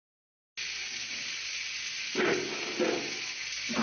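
Pressure cooker whistle: steam jetting from the weight valve in a loud, steady hiss that starts abruptly about a second in. It is the cooker's first whistle, the sign that the dal inside has come up to pressure.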